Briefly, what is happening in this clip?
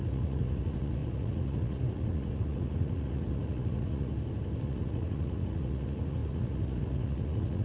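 Cummins ISL9 diesel engine of a 2012 NABI 40-ft transit bus, heard from on board, running with a steady low drone.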